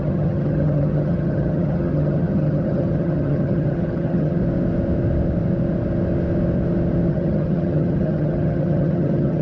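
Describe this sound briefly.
Proton Savvy's 1.2-litre four-cylinder engine running at about 5,000 rpm in fifth gear at high speed, heard from inside the cabin. It is a steady drone, its pitch creeping slowly upward, over road and wind noise.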